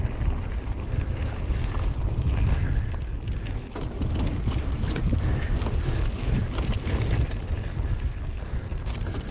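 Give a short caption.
Wind buffeting the microphone of a mountain bike's rider on a fast descent, with the bike rattling and clattering over rough ground in frequent short clicks and knocks.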